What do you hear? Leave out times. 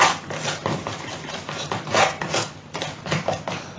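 Pancake batter being beaten by hand in a plastic bowl.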